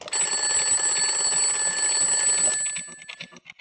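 Twin-bell alarm clock ringing loudly just after the start, holding for about two and a half seconds, then dying away, with quick ticking coming back as the ring fades.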